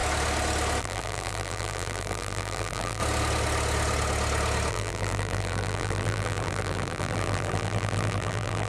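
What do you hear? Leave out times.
Caterpillar D4C crawler dozer's diesel engine idling steadily.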